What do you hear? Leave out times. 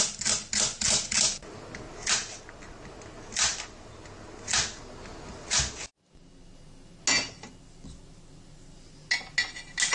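Kitchen knife chopping an onion on a plastic cutting board.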